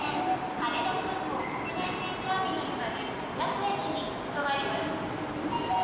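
Keikyu commuter train rolling slowly into the platform and coming to a stop, with rail and brake noise under the sound of voices.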